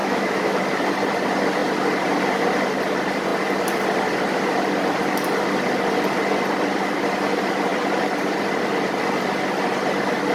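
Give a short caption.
Loud, steady drone of running engine-room machinery aboard a ship: several constant hum tones over an even wash of noise.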